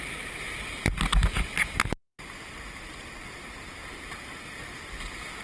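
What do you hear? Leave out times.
Kayak running river rapids: water rushing and splashing against the hull and paddle.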